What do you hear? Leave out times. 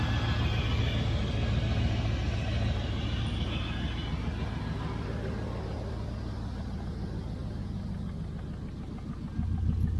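LS V8 engine idling steadily.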